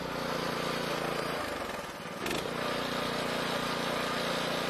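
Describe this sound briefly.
Single-cylinder petrol engine of an Oka walk-behind tractor running with its air filter removed, its speed changing a few times with brief dips. It is being run to check why it stalled with black smoke.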